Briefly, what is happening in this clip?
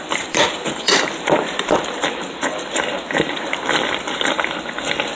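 Ground beef and onion frying in a stainless steel pot, a steady sizzle broken by a few sharp clinks and knocks.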